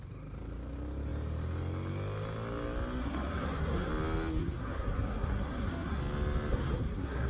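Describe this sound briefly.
Motorcycle engine accelerating hard from low revs and rising in pitch through the gears.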